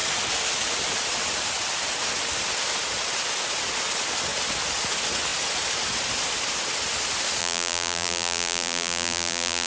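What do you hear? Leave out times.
Steady rush of a waterfall's falling water, filling all pitches evenly.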